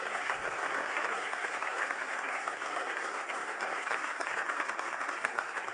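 Audience applauding: many hands clapping in a dense, steady patter that begins to die away near the end.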